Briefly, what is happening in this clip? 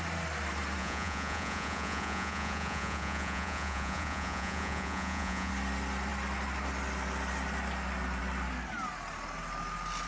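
Diesel engine of a 1994 Cat 950F Series II wheel loader running under load as the machine drives and works its bucket, its speed stepping up and down.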